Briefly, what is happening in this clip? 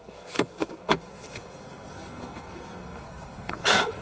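Hard plastic dashboard trim panel being handled and lifted out of the car: scattered clicks and knocks.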